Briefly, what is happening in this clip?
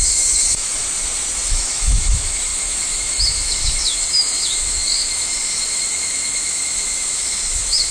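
Outdoor ambience: a steady high-pitched chorus of insects, with birds chirping on and off. Low rumbles come and go on the microphone.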